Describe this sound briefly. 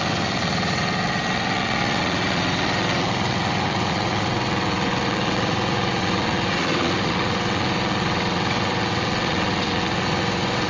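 Tigon 1-ton mini excavator's engine running steadily while the machine is driven on its tracks and its boom is worked, the engine note shifting slightly up and down under load.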